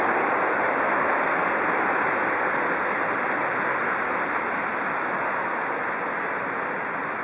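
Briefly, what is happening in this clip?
Steady rushing noise.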